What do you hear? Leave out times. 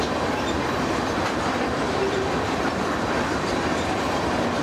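Tank cars of a crude oil train rolling past: steady rolling noise of steel wheels on the rails, continuous and unchanging in loudness.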